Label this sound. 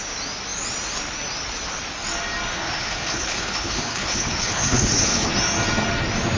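synthesized soundscape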